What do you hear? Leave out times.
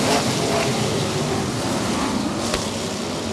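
A field of 360 wingless sprint cars racing, their 360-cubic-inch V8 engines running together, pitch rising and falling as the cars accelerate and lift.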